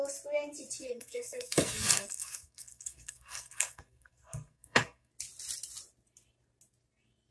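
Kitchen knife cutting a whole onion in half on a wooden cutting board: a crisp crunch as the blade goes through the skin and layers, then a few short sharp knocks, the loudest about four and a half seconds in, as the blade meets the board.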